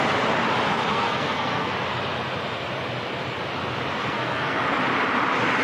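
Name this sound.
engine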